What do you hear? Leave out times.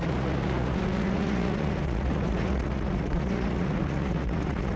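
Motor and propeller of an FPV model aircraft, heard through its onboard camera: a loud, steady hum with overtones whose pitch wavers with the throttle.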